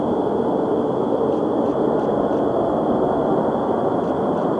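Distant F-35B Lightning II jet engine running: a steady low rumble with a thin, constant high whine.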